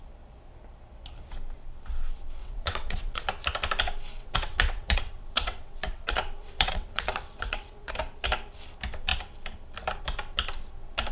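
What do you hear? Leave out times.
Typing on a computer keyboard.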